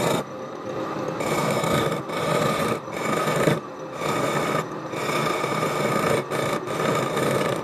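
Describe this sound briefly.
Hand-held turning chisel cutting and scraping wood spinning on a lathe: a continuous rasping, with the lathe's steady hum beneath. The rasping breaks off briefly several times.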